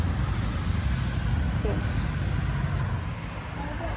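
Steady outdoor background noise, a low rumble with a faint hiss and no distinct events.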